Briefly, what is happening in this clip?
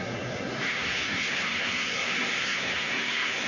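Areca nut dehusking machine running on its small engine: a loud, steady mechanical din with a hissing rattle.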